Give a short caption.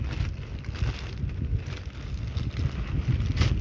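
Black plastic courier mailer crinkling and rustling with irregular crackles as it is cut and pulled open by hand, over a steady low rumble.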